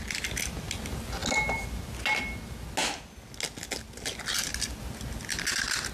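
Raw eggs being cracked open over a ceramic bowl: a handful of sharp cracks and crunches of eggshell breaking and being pulled apart, two of them with a brief ringing note.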